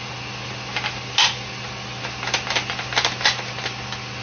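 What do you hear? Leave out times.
Plastic clicks and knocks from handling a quick-release bar clamp fitted with 3D-printed 90-degree jaw attachments.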